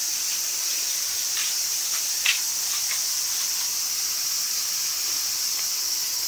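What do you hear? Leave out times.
Steady high-pitched chorus of insects.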